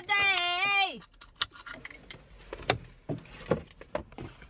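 A single voice singing a held phrase that falls away and stops about a second in. It is followed by a few seconds of scattered sharp clicks, knocks and jingles from handling inside a car.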